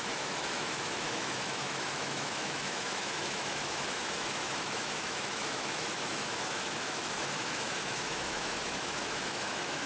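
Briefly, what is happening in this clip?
Heavy rain pouring steadily onto a flooded street, a constant hiss of water.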